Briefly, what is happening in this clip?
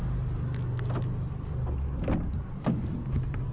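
Honda Civic sedan's driver door being unlocked and opened: a few sharp clicks and clunks from the lock and door latch.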